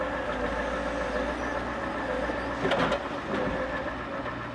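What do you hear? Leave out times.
Scania R580 timber truck's V8 diesel running steadily to power the loader crane's hydraulics, with a steady whine over the engine. A few sharp knocks come through as the grapple handles the pine logs and sets them on the load.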